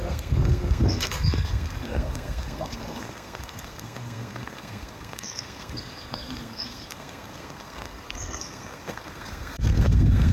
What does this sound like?
Soundscapes > Nature
bruit naturel et anthropique dans les calanques Natural (bird, wind) and anthropic noises (car slipping, horn)